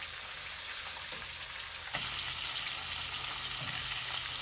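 Floured cod pieces frying in hot oil in a wok: a steady sizzle that gets a little louder about two seconds in.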